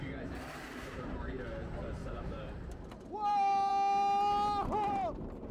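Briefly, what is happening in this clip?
Roller coaster riders screaming and whooping.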